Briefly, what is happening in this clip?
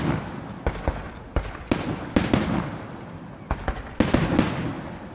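Aerial fireworks shells exploding in a rapid barrage: dozens of sharp, loud bangs, often two or three close together, each trailing off in a rumbling echo.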